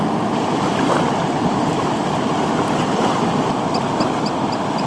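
Steady rushing of water from a small waterfall and its rapids. Near the end, a faint series of high ticks begins, about four a second.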